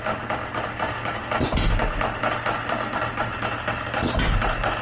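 Red Wing 1/3-scale model hit-and-miss engine running slowly: it fires twice, about two and a half seconds apart, and coasts between the firings with a light rapid clicking. The spaced firings are the hit-and-miss governing, skipping power strokes until the speed drops.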